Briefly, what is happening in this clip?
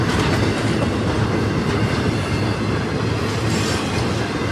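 Double-stack intermodal freight train's well cars rolling past close by: a steady rumble of steel wheels on rail.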